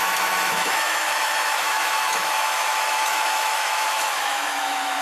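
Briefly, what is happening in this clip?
Delta 3D printer's fans whirring steadily with a high whine, the print just finished.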